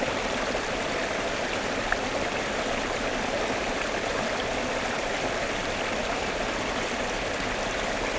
Deguliai, Lithuania, stream
litt;e river streaming through rooths and stones
Utenos rajono savivaldybė, Utenos apskritis, Lietuva